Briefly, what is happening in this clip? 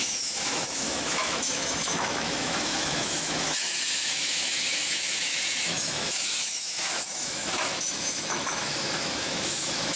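Automatic copper U-tube bending machine running: a steady mechanical clatter with clicks and knocks several times, and hisses of air from its pneumatic cylinders.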